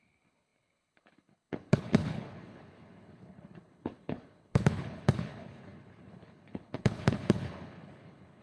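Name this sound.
fireworks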